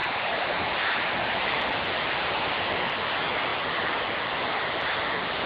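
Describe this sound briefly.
Hand-built miniature steam traction engine running on compressed air instead of steam, its exhaust giving a steady rushing hiss with no distinct beats.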